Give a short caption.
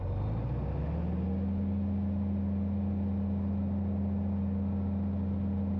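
John Deere 4620 tractor's six-cylinder diesel engine running while driving.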